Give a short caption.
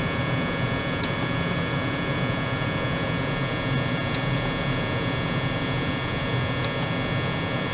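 Steady electrical hum with a cluster of steady high whining tones from an ultrasonic oscillator and probe setup running in a water tank.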